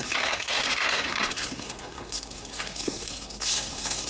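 Irregular clinks, knocks and rustling of small hard objects being handled and shuffled about, several sharp strokes a second at first, thinning out toward the end.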